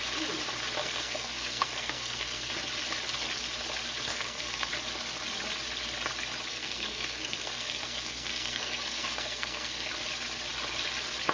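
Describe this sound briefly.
Chicken leg quarters deep-frying in very hot oil: a steady sizzle with a few sharp pops and spatters.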